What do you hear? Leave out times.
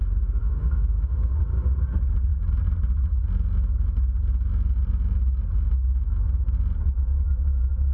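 Motorcycle running at road speed, a steady low rumble mixed with wind noise on the microphone.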